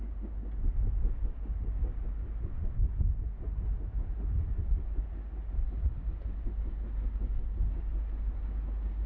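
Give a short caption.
Steam-hauled passenger train approaching and passing close by. A low rumble builds into loud rail noise.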